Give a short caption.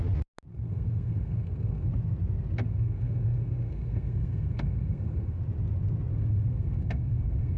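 Car cabin noise while driving on a wet road: a steady low rumble with occasional sharp ticks.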